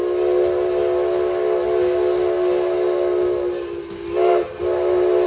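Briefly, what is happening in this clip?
Steam locomotive's whistle blowing a series of blasts on one steady note.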